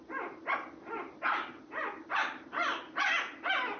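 Newborn mini sheepadoodle puppy crying in a quick series of short, high squeals, about two or three a second and growing louder, in protest at being laid on a cold, damp cloth.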